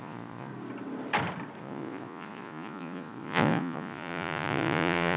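Mercedes-Benz open staff car with its engine idling and two car doors slamming shut, about two seconds apart. Then the engine revs, rising in pitch, as the car pulls away.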